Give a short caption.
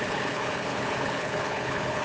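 Small petrol engine of a pressure washer running steadily, its tone changing abruptly several times.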